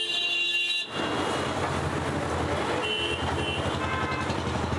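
Road traffic: a motor vehicle's engine rumble swells in about half a second in and stays loud, with vehicle horns honking briefly at the start and again a few seconds later.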